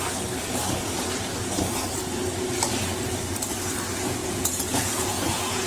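Mutton sizzling as it fries in a thick spice paste in a metal kadai, at the stage of frying the masala down until the oil separates (kosha). A metal spatula stirs and scrapes through the meat, with a few sharp clicks against the pan.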